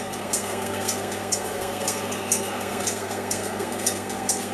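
Valve RF signal generator and frequency counter running on the bench: a steady hum with short, even ticks about twice a second.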